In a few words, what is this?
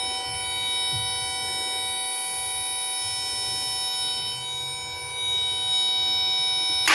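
engine cranking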